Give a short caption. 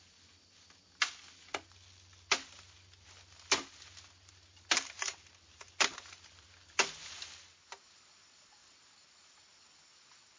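Machete chopping a green bamboo stalk.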